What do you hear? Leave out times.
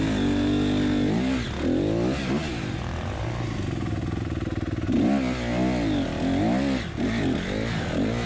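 Dirt bike engine running steadily.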